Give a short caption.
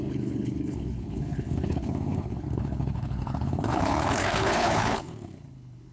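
2013 Can-Am Outlander 800R Max's V-twin engine through an HMF slip-on exhaust, being ridden and revved again and again, its pitch rising and falling with the throttle.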